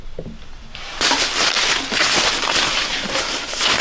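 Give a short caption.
Thin plastic packaging bag crinkling and rustling as bike handlebars are pulled out of it and unwrapped.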